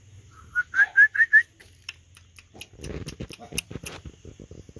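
Five quick whistled chirps, each rising in pitch, then about a second of rustling followed by a run of light clicks.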